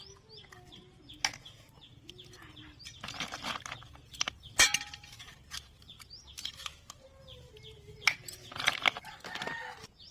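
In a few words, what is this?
water pouring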